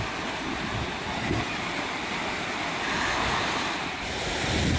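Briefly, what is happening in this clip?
Small sea waves breaking and washing up a sandy, rocky beach, with wind buffeting the microphone.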